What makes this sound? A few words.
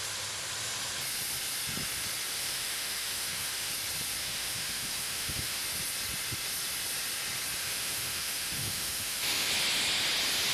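steam locomotive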